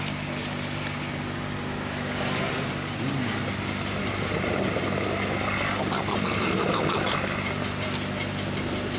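Petrol station fuel dispenser pumping fuel into a car's filler neck: a steady motor hum under the rush of flowing fuel, with a spell of clattering about six seconds in.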